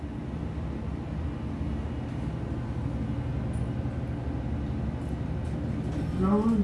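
Steady low hum and rumble of a passenger elevator cab travelling down and coming to a stop, heard from inside the car.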